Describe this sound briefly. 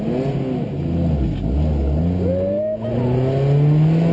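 BMW E36 318i four-cylinder engine heard from inside the cabin, accelerating hard from a standing start and revving up.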